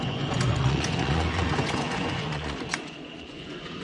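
N-scale model steam locomotive and coaches running on the layout track: a steady whirr with light, irregular clicks, fading a little after about three seconds as the train moves off.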